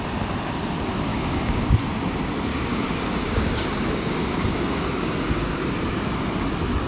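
Steady rush of a rain-swollen waterfall, with one brief thump about two seconds in.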